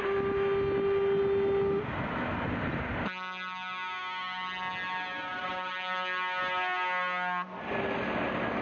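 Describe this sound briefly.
A convoy of lorries driving past close by, with engine and tyre noise, and truck air horns sounded again and again.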